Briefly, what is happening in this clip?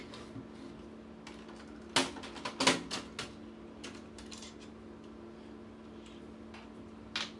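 Sharp plastic clicks and knocks as the side cover of an HP Color LaserJet printer is unclipped, pulled away and set down.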